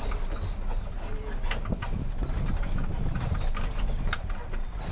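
Mitsubishi Fuso 220 PS truck's diesel engine running under way, heard from inside the cab: a steady low rumble with irregular clicks and knocks of the cab rattling.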